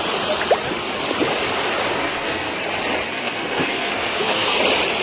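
Shallow water lapping and sloshing steadily around a swimming miniature dachshund, with a couple of light splashes about half a second in.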